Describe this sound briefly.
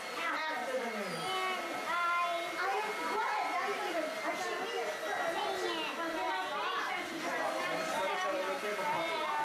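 Many voices of adults and children talking over one another in a busy room, a continuous jumble of chatter, with a faint steady hum beneath it.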